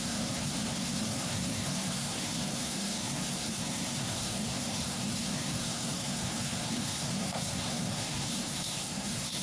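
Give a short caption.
Broccoli and shrimp frying with a steady sizzle in a stainless steel wok.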